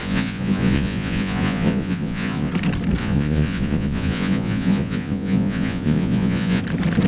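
Alpine coaster bob running down its metal rail track: a steady low rumble from the wheels, with frequent rattling clicks.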